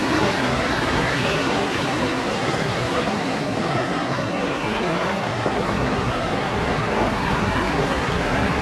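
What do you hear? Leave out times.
Steady, even wash of ocean surf.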